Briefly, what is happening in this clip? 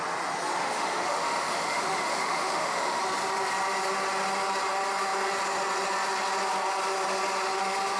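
A pack of Rotax Max 125 cc two-stroke racing karts running at speed together: a steady, layered buzz of many engines at slightly different pitches.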